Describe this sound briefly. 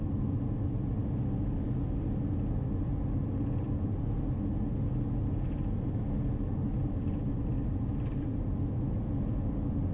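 Steady drone of a camper van cruising at constant speed on a sealed road, heard from inside the cabin: engine, tyre and wind noise, unchanging throughout.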